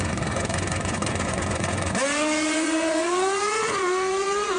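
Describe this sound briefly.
Drag-racing motorcycle engine held at steady revs.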